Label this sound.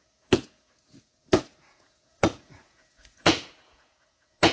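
hatchet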